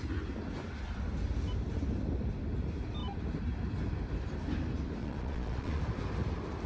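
Covered hopper cars of a CSX mixed freight train rolling past close by: a loud, steady low rumble of steel wheels on the rails.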